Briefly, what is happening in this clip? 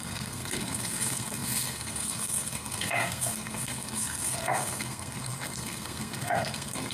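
Sago boiling in a stainless steel saucepan on a gas burner: a steady bubbling hiss.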